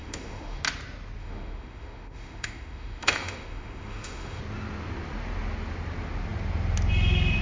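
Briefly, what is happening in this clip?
Small steel parts of a Bosch inline diesel injection pump clinking as they are handled and set down during disassembly: a handful of sharp metal clinks.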